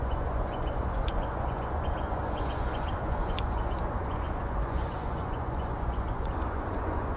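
Steady outdoor background noise: a constant low rumble with faint scattered ticks over it.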